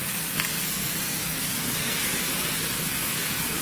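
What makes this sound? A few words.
ambient noise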